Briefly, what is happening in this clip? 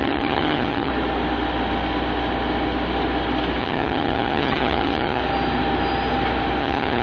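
Tracked excavator's diesel engine running steadily while it digs and loads a dump truck.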